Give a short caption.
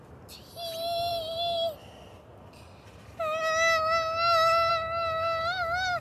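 A child's voice singing long held wordless notes with no instrumental backing.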